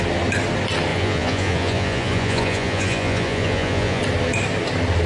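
A few faint clicks and taps, about five spread out, as a metal fork works at a plate of rice and sauce.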